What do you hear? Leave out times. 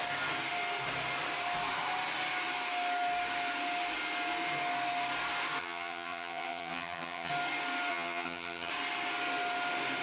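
A vacuum cleaner running steadily, its motor holding one constant whine over a noisy hiss, with a few brief knocks now and then.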